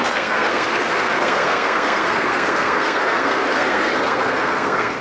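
Audience applauding, dying away about four and a half seconds in.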